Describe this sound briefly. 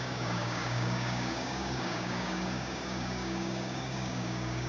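Yanmar F20 compact tractor's diesel engine running steadily as the tractor is driven around.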